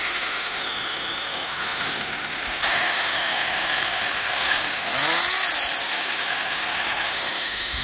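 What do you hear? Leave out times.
Saker battery-powered mini chainsaw cutting through a plum tree limb about 4 inches thick: a steady electric motor whine and chain rasping through the wood. It starts abruptly at full speed and runs without bogging down, an easy cut.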